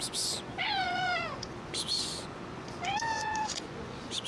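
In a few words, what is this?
cat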